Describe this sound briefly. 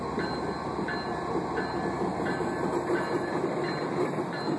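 A diesel-hauled train rolling past close by, led by a GE ES44AC locomotive. Its engine runs steadily under a continuous low rumble, and the wheels click at an even rhythm over the rail joints.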